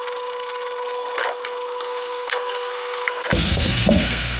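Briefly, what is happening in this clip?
A kitchen faucet runs into a stainless steel sink while carrots are rinsed.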